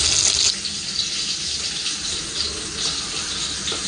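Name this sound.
water tap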